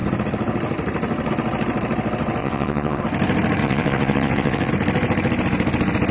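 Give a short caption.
Small wooden fishing boat's inboard engine running steadily under way, with a fast even firing beat.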